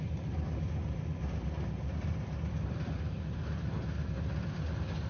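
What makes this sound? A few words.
train locomotive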